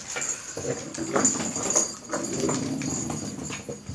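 A pet dog playing with its toy, making irregular knocks and scuffling sounds.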